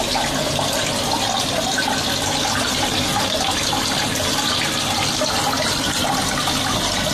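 Tap water pouring from the fill inlet of a Colormaq Pioneer tanquinho into its partly filled tub, splashing steadily onto the agitator and into the water as the tub fills.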